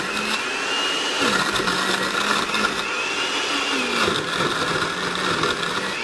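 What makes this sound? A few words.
blender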